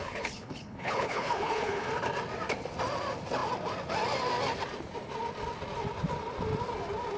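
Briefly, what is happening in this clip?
Electric motor and gearbox of a Tamiya CC01 radio-controlled crawler whining as it climbs over loose bricks.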